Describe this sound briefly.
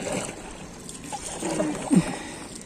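Water lapping and trickling against a small rowboat as it is paddled, with a few light knocks.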